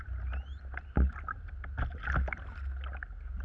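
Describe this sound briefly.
A sea kayak being paddled through choppy water, heard from the bow deck: water sloshing and slapping against the hull with irregular splashes from the paddle blades over a steady low rumble.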